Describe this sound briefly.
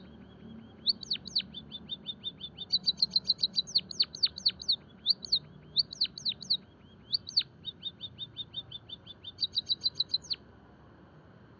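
White-headed munia singing.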